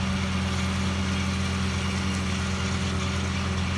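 Ford tractor running steadily under load, driving a Hesston 1000-series disc mower that is cutting hay: an even, unbroken drone.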